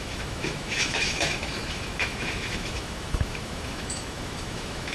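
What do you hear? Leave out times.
Puppy splashing at the water in its bowl, which sits inside a bigger plastic tub: faint wet splashes in short bursts.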